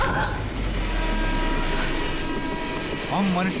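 Passenger train passing close by: a loud rush and rumble that comes in abruptly and holds steady, with a steady high tone running over it.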